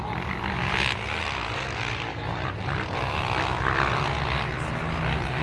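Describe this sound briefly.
Quad ATV engines revving hard under load as the machines climb a steep dirt hill-climb track.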